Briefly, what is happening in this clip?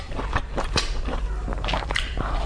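Close-miked biting and chewing of a stuffed flatbread sandwich, with many quick crisp crackles from the bread crust between chews.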